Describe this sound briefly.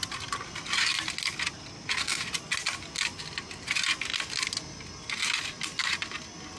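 Hands mixing fishing bait in a steel plate: fingers scraping and clinking against the metal in irregular bursts.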